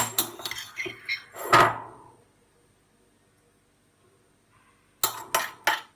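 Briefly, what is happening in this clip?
A metal spoon clinking and scraping against dishes while rice stuffing is spooned into a raw chicken.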